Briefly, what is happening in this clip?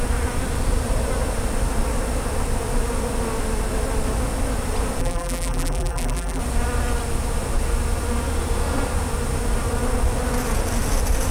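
A flying insect buzzing close to the microphone, a steady drone that wavers slightly in pitch, over a low rumble.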